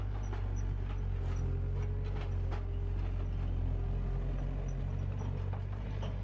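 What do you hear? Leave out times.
Gehl CTL60 compact track loader's diesel engine running steadily as the machine drives.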